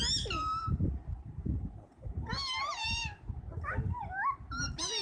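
Rose-ringed parakeet vocalizing in four short, high-pitched phrases that rise and fall in pitch, with low handling rumble between them.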